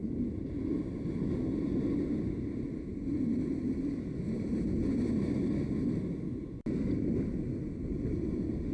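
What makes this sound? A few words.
wind and surf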